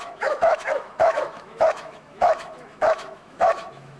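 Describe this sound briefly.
Belgian Malinois barking steadily at a decoy who stands still, guarding him in protection work.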